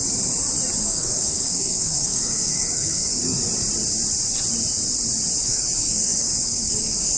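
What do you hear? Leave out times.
Steady, high-pitched chorus of insects sounding without a break.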